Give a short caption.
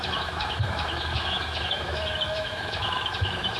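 Outdoor field ambience.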